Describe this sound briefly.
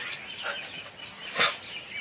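Birds chirping faintly in the background.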